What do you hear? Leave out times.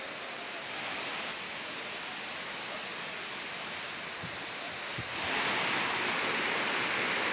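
Kuang Si Falls.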